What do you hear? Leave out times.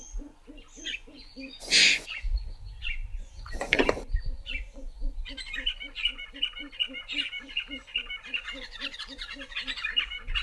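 Wild birdsong and calls.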